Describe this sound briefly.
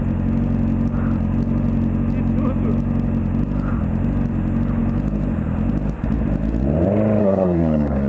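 Honda Hornet 600 inline-four motorcycle engine idling steadily.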